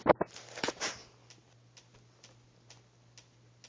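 Close knocks and scuffing as a dog brushes against the camera, then faint, evenly spaced ticks about twice a second.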